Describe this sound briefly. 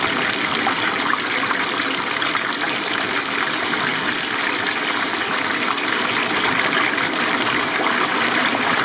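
Chicken deep-frying in a vat of hot oil: a steady, dense sizzle full of fine crackles.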